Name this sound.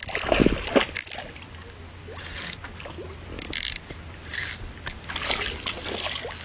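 gear handling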